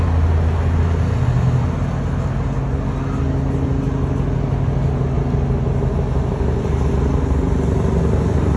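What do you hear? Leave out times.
City street traffic.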